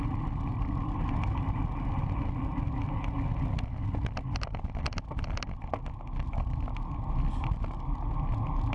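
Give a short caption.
Wind rushing over a bike-mounted action camera's microphone, with tyre and road noise from a road bicycle racing at speed. Frequent small clicks and knocks run through it.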